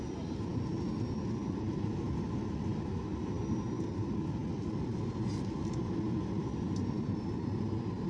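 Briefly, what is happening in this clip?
Airliner cabin noise at a window seat as the plane lands and rolls down the runway.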